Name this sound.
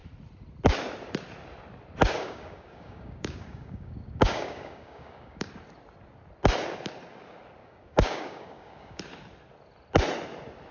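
fireworks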